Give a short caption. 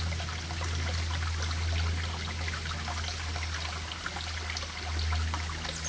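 Small rocky creek flowing steadily over stones.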